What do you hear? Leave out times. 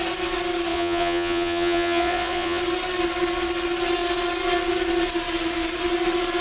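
250-size racing quadcopter hovering on 5-inch RPG 5030 propellers: a steady buzzing drone from its four motors and props, with a thin high whine over it.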